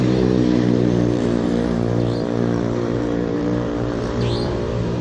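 A motor vehicle engine idling steadily close by, its hum holding one unchanging pitch, with two faint short high chirps partway through.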